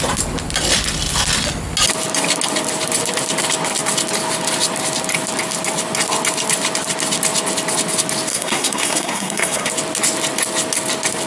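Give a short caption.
A metal spatula stirs and scrapes coffee beans around a shallow metal pan as they roast over a propane burner, giving a dense run of small clicks and rattles.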